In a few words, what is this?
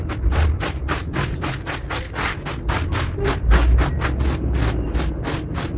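squeegee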